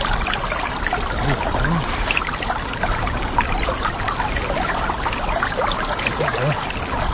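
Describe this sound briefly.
River water running steadily, with light rain falling.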